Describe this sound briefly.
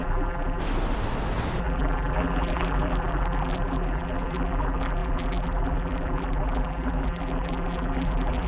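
Steady road traffic noise from passing vehicles: a continuous low rumble with no breaks.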